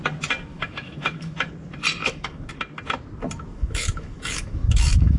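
A hand tool working out the last bolt holding an outboard's lower unit: quick irregular metallic clicks with a few longer scraping strokes about four to five seconds in, and no motor running.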